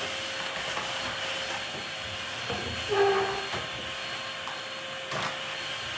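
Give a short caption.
Canister vacuum cleaner running steadily with a constant motor whine while its floor brush is worked over a tiled floor. A few short knocks stand out.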